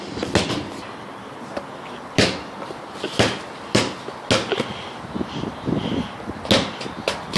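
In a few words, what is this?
basketball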